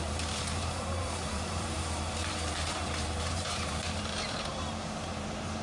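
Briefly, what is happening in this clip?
Heavy-equipment diesel engines running steadily with a low drone, with a few short sharp clicks or knocks over it.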